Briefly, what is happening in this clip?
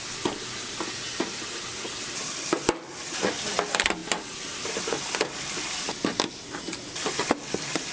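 Kitchen food-prep sounds: running water with many clinks and knocks of utensils and containers.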